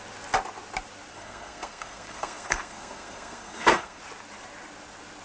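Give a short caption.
A steady low hum with a few scattered small knocks and clicks.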